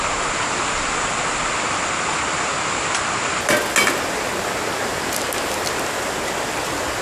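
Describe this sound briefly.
Bacon sizzling in a frying pan on a camping gas stove.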